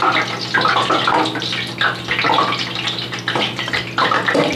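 Frying grease heating in a pot, sizzling with irregular crackling pops as water in it boils off. A steady low hum runs underneath.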